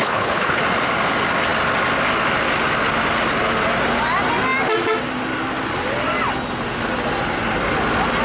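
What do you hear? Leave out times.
Heavy diesel truck engine running at low speed.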